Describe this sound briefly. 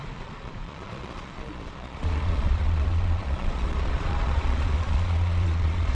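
Diesel engine of an Isuzu slide-on transport truck running as the truck creeps forward.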